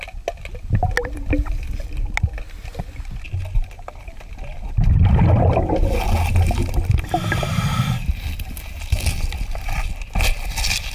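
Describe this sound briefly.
Underwater sound of a scuba diver breathing through a regulator.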